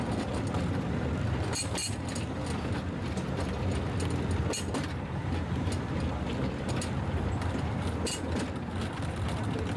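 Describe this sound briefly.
Narrow-gauge train running along the track, a steady low rumble from the wheels with occasional sharp clicks and knocks from the rails.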